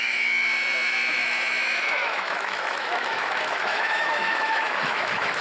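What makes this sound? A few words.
buzzer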